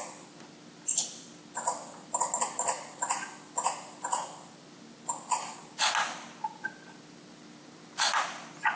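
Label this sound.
mouse and keyboard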